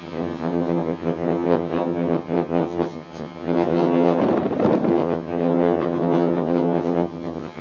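Wind buffeting the microphone over a rushing wash of ice and water falling beneath a glacier ice arch into the lake, with many short cracks and splashes and a brief lull about three seconds in.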